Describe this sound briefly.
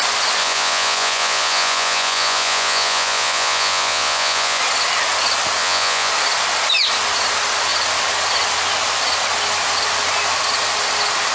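Insects chirping.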